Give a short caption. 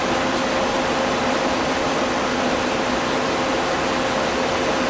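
Model RM-1 friction stir welding machine running through a steel butt weld.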